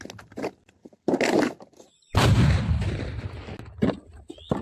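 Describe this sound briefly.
Homemade bottle rocket going off under a plastic drum.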